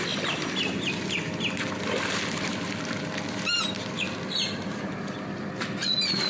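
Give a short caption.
Fish splashing and thrashing at the water surface as they strike at tossed bait shrimp. Birds call several times over it, short high chirps and a falling cry.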